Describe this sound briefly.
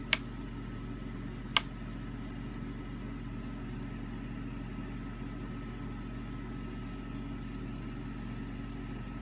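Steady low mechanical hum with a faint high whine.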